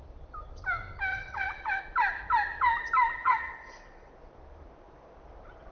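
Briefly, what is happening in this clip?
Turkey calling.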